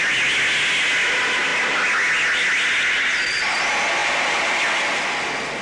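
Steady hissing noise with no clear pitch or rhythm, strongest in the upper-middle range. Its character shifts about three seconds in, and it drops away abruptly at the end.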